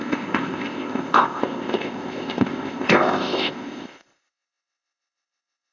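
Several sharp cracks or pops at uneven intervals over a steady hiss, the whole sound cutting off suddenly about four seconds in.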